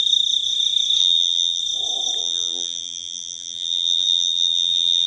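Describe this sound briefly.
Kittens giving several drawn-out meows, each rising and falling in pitch, over a steady high chorus of night insects.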